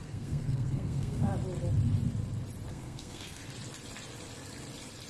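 Pieces of steamed colocasia-leaf roll deep-frying in hot oil in a kadai, the oil sizzling and crackling steadily. The sizzle grows brighter about halfway through.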